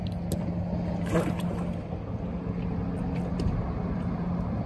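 Boat motor idling steadily, a low even hum, with a few small splashes of water.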